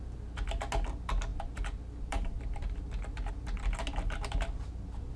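Computer keyboard typing: irregular runs of keystrokes from about half a second in until about four and a half seconds in, as PHP code is typed into a text editor.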